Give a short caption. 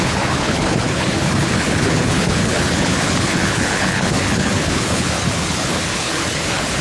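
Steady rushing of water gushing from a burst water main, spraying up as a jet and pouring down a bank into a canal.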